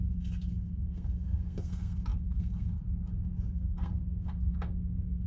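Small items being gathered off a wooden tabletop: a handful of short rustles and taps from plastic zip bags, a pen and tweezers being picked up, the sharpest near the end. Under it a steady low hum.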